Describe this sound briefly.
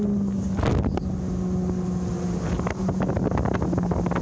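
Outboard motor of a bass boat running under way, its pitch dropping and rising several times with the throttle.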